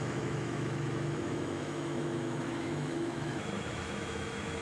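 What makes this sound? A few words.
screw gun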